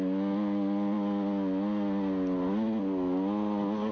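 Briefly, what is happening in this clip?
KTM four-stroke single-cylinder enduro bike engine revving up and down under throttle on a climb through the woods.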